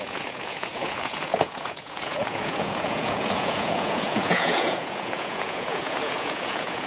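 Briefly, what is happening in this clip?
Steady wash of small surf breaking and running up a sandy beach in the rain, with splashes of feet wading through the shallows.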